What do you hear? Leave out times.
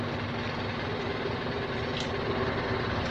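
Heavy truck's diesel engine running steadily, heard from inside the cab.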